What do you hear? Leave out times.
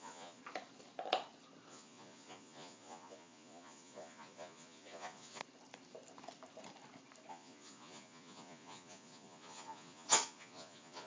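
A dog gnawing a raw beef rib bone: irregular chewing with sharp clicks and cracks of teeth on bone.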